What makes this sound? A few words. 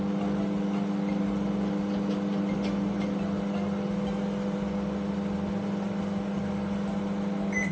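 microwave oven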